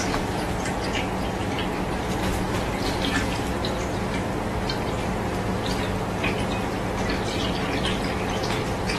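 Cats eating treats from a hand, a dish and the floor: small, irregular wet clicks of chewing and licking, over a steady low hum.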